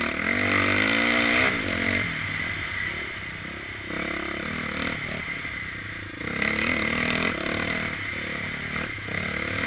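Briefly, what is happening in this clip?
Dirt bike engine revving up and dropping back again and again as the rider rides a rough trail, with rattling and scraping from the bike and the ground, heard from the rider's helmet.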